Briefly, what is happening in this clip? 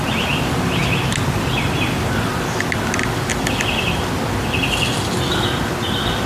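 SMC Laguna KB36 ceiling fan running with a low, steady motor hum while small birds chirp in repeated trills.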